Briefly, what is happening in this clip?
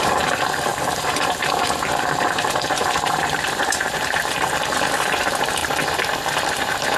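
Water with purple perilla leaves boiling in a stainless steel pot, a steady bubbling crackle with scattered sharp pops, as the leaves are steeped for perilla juice.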